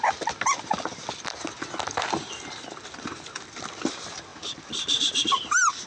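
Puppies whimpering and yipping in short, high-pitched arching cries: a quick run of them at the start and a few more about five and a half seconds in, with light clicks and knocks between.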